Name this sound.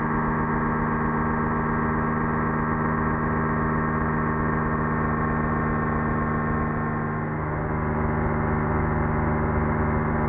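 aircraft engine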